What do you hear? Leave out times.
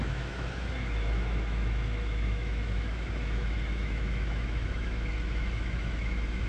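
Diesel excavator engines running steadily under load with a thin steady whine, as one excavator drags another out of deep mud.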